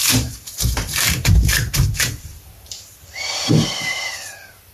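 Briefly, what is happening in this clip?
Hook-and-loop sanding disc being pressed onto and pulled at on a drill press's backing pad.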